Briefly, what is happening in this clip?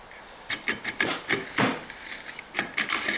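Clutch plates and steels scraping and clicking against the splines of a 4L60E transmission's reverse input drum as they are worked loose by hand.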